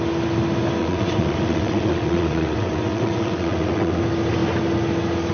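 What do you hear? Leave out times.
Fishing boat's engine running steadily under way.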